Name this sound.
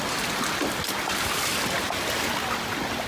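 leaf handling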